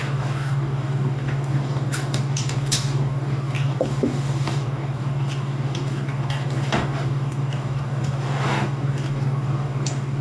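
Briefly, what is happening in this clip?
Eating at a table: scattered light clicks of chopsticks and a spoon against a plastic food container.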